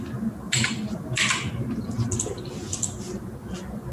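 Typing on a computer keyboard: faint key clicks, two sharper ones about a second and one and a half seconds in, then a run of lighter taps.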